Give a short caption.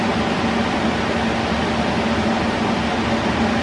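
Steady machine hum with a strong low drone and fainter higher tones over a constant noise.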